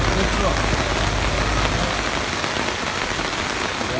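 Steady rain falling on tents and tarpaulins, with faint voices in the distance.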